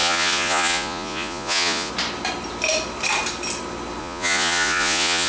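Ice cubes being scooped and dropped into a highball glass: rattling of cubes, with a sharp clink of ice on glass near two seconds in and a few more clinks after, then another stretch of rattling near the end.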